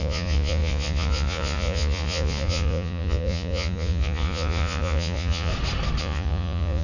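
Fine-toothed razor saw cutting through a small hobby-kit part by hand, in quick, even back-and-forth strokes, several a second.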